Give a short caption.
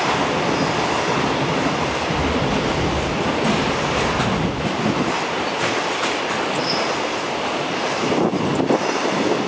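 JR Freight EF210 electric locomotive hauling a long container freight train past, the wagons' wheels clattering over rail joints and pointwork.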